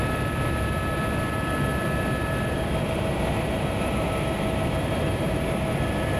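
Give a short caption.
Helicopter in steady cruising flight heard from inside the cabin: a constant engine and rotor drone with several steady whining tones over it.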